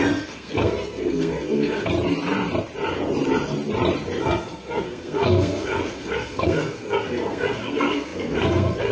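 A sow grunting over and over in a steady run while her young piglets suckle, with the piglets' small squeals and grunts mixed in.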